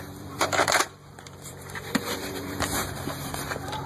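A homemade Nerf blaster, the Mini-pede, firing a foam dart through a chronograph: two sharp clacks in quick succession about half a second in, then a few faint clicks.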